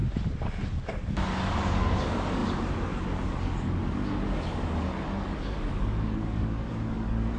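Footsteps on pavement, then a steady, low, loud hum of a motor vehicle engine running close by, over street noise.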